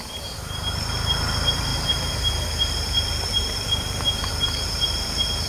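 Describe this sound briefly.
Night chorus of crickets and other insects: a steady, high, fast-pulsed trill and a still higher band of repeated short chirps.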